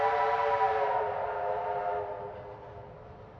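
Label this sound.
steam locomotive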